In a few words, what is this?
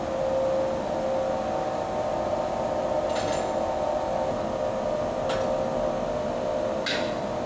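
factory machinery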